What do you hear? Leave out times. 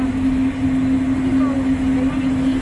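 Disneyland Monorail train running at steady speed, heard from inside the car: a steady, even hum from the train over a continuous rush of moving air and running noise.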